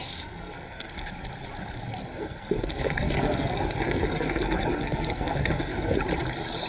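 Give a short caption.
Scuba regulator breathing underwater.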